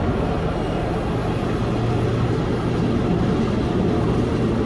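Busan Subway Line 1 train running at speed on an elevated track, heard from inside the car: a steady low rumble of wheels on rail with a faint hum underneath.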